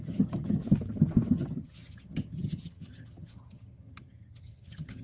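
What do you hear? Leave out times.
Hands in nitrile gloves working among hoses and parts in an engine bay: scattered, irregular light clicks and rustling, with a faint steady hum under them.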